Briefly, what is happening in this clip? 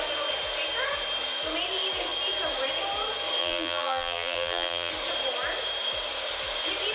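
Electric hand mixer running steadily with its beaters in the bowl.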